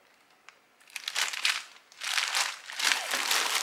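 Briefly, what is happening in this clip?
Plastic zip-lock bags of baby clothes and towels crinkling as they are handled and packed into a suitcase, in several separate bursts, with a few short sharp clicks.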